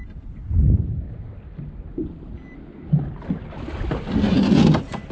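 Small waves lapping and knocking against the hull of an aluminium fishing boat, with wind on the microphone. A louder rush of water and wind builds up over the last two seconds.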